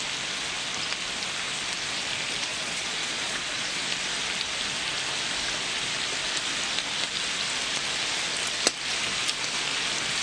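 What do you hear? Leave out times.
Pork belly, pork neck and marinated duck and pork sizzling on a large griddle: a steady crackling hiss of frying fat that grows slightly louder.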